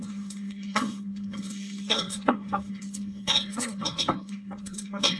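Wooden rolling pin rolling out pizza dough on a wooden rolling board, with irregular sharp clicks and knocks as the pin and board shift, over a steady low hum.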